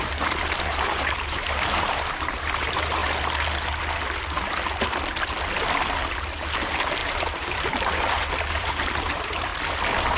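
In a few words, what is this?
kayak paddling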